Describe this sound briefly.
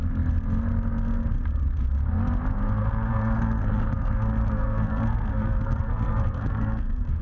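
ATV engine running under way, its revs rising and falling as the throttle is opened and eased off, with brief drops in engine note several times.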